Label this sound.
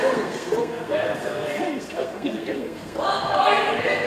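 sword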